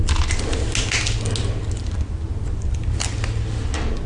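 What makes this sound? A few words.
marker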